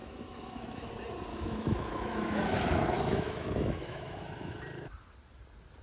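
A motor vehicle passing on the road close by: it grows louder to a peak about three seconds in, then fades away.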